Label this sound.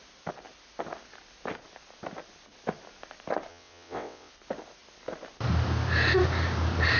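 footsteps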